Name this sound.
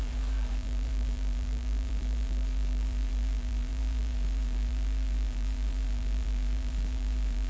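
mains hum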